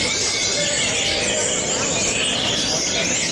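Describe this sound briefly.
Caged orange-headed thrush (anis merah) singing a loud, continuous run of rapid, varied high-pitched phrases.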